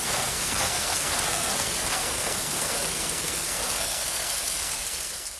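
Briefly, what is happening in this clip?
Water boiling in a tin can over a Sigma alcohol stove.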